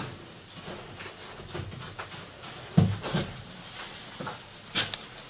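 Scattered knocks and light clatter of objects being handled in a room, with two louder sharp knocks, about three seconds in and again about five seconds in.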